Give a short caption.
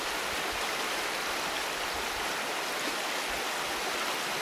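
Fast, shallow mountain river rushing over a stony bed, a steady, even rush of water.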